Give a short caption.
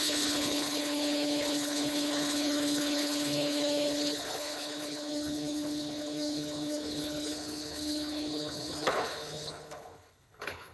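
Felder AD 931 planer-thicknesser running with a steady hum while tulip wood boards are fed through and planed. A high cutting hiss comes and goes as boards pass through, broken by a single knock.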